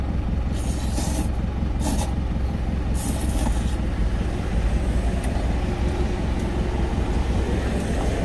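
Truck engine idling steadily in the cab, with three short slurps of rice noodles in the first four seconds.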